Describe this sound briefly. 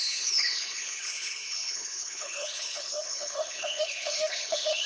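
Birdsong ambience: several birds chirping with short falling and repeated high notes, opening with a fast train of short high pulses.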